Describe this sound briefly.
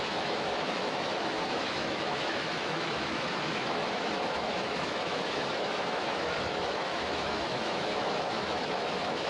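Steady rushing hiss of water boiling hard in a large metal steamer pot (dandang) over a wood fire, with steam pouring out.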